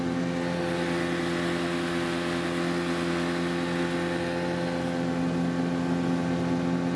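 Motorboat engine running steadily at moderate revs as the boat moves along, held back because the engine is still being run in. A constant hum with no change in pitch.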